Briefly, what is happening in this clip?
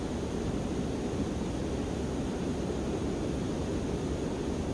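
Steady rushing outdoor noise with no clear pitch, like wind or running water.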